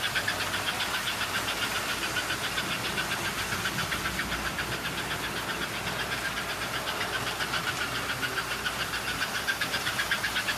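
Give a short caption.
Vintage American Flyer toy trains running on metal track: a steady, rapid mechanical rattle of wheels, gears and motors, swelling and easing slightly as the trains go round.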